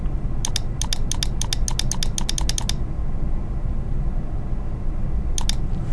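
Computer mouse button clicking: a quick run of about nine clicks, each a click-and-release, then one more click near the end.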